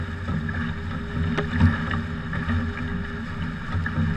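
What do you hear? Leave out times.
Water rushing and splashing along the hulls of a 20-foot sailing trimaran under way, with wind on the microphone.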